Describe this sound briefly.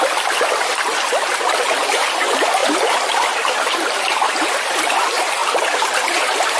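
Stream water running steadily: an even, unbroken wash of water sound with small splashy flecks in it.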